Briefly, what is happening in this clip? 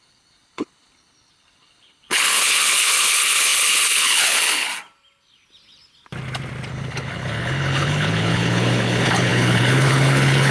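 A few clicks as a red power plug is pushed into a sawmill's switch box.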